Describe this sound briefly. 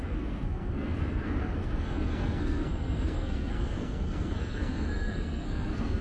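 Steady low rumble of the city outdoors.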